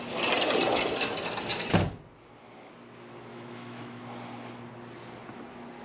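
A sliding glass door rolling along its track for about a second and a half, ending in a sharp thud as it shuts. A steady low hum follows.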